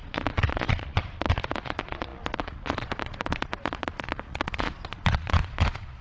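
Aerial fireworks display: rapid sharp pops and crackles from bursting shells, several a second, with a few deeper booms among them.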